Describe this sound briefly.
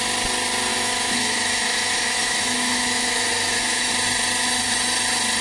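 Steady whine and hum of factory machinery.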